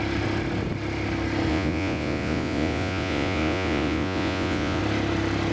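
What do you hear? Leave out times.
Quad ATV engine running steadily at an even cruising speed, a constant hum with no revving.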